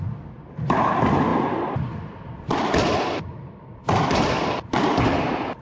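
Racquetball shots echoing in an enclosed court: about six sharp cracks of racquet on ball and ball off the walls. Each is followed by a ringing echo that cuts off suddenly.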